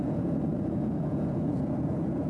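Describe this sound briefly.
Steady cabin noise of a Boeing 737-800 in flight, heard from a window seat over the wing: an unchanging engine and airflow drone with a faint steady hum in it.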